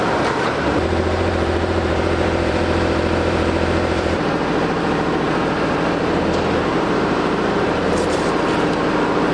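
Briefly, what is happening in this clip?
An engine running loudly and steadily.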